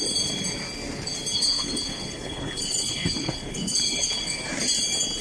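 Buddhist monks' ritual metal percussion: struck metal ringing on, with a fresh strike about once a second.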